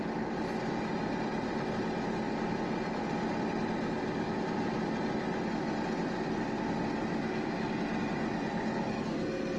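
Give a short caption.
John Deere 6620 combine running steadily under load while harvesting corn, heard from inside the cab: a constant engine tone mixed with the noise of the corn head and threshing machinery, unchanging throughout.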